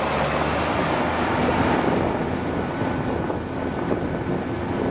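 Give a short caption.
Small motorboat under way: a steady outboard engine hum under the rush of water and wind buffeting the microphone.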